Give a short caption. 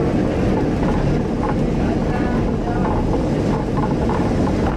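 Vintage Lisbon route 28 tram running along its street rails, heard from on board: a steady rumble of motor and wheels with frequent irregular clicks and knocks from the track.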